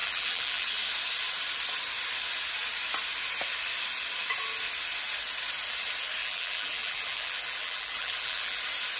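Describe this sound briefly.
Marinated chicken pieces sizzling as they hit hot oil with onions and curry powder in a nonstick pot, the sizzle building a little as more goes in. A few light knocks of a wooden spoon stirring them.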